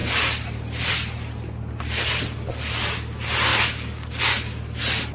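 Soft swishing strokes repeating a little faster than once a second, over a steady low hum that stops shortly before the end.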